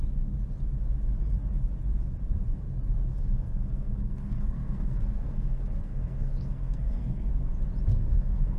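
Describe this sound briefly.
Car engine and tyre rumble heard from inside the cabin while driving: a steady low drone.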